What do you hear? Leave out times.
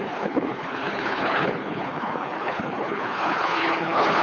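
Electric commuter train approaching on an elevated viaduct.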